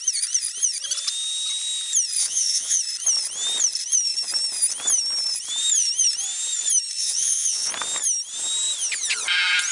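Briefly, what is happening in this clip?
Table-mounted wood router cutting an ash strip fed along its fence: a high-pitched motor whine whose pitch dips and recovers over and over as the bit takes the load.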